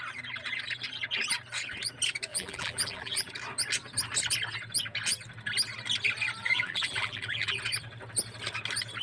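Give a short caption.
Budgerigars chattering: a steady stream of short chirps and squawks from several birds.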